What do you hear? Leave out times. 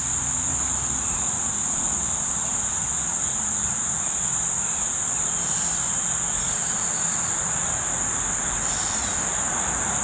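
A chorus of insects in riverside trees, one continuous high-pitched drone that holds steady without pause.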